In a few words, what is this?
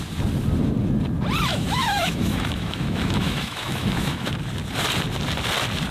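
tent zipper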